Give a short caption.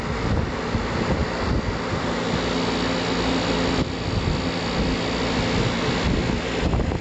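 Carrier reefer container refrigeration unit running steadily, its compressor and condenser fan humming as it pulls the box down from about 76 °F toward a −15 °F set point, with wind buffeting the microphone.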